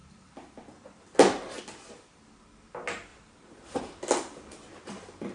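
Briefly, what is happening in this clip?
Cardboard laptop box being opened by hand.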